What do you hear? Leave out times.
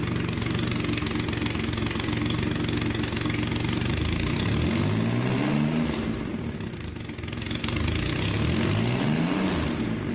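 A 2005 Triumph Rocket III's 2.3-litre inline three-cylinder engine idling steadily just after a cold start, through an open-style muffler with only a light baffle.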